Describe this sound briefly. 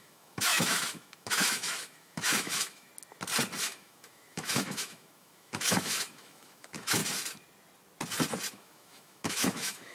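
Garden trampoline being bounced on.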